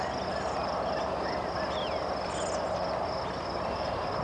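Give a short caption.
A cricket-like insect chirping in a steady, rapidly pulsing high trill that does not let up, over a rustling hiss.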